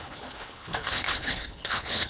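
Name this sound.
scraper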